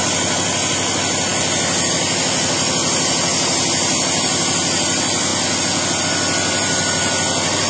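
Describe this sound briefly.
Engine-driven generator set running steadily, its engine fed with gas from a biomass gasifier.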